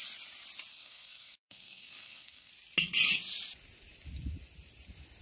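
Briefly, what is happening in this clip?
Hot oil sizzling loudly in a steel wok, with a few sharp scrapes of the metal spatula as the stir-fry is scooped out.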